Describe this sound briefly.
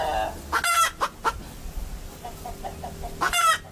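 A hen calling.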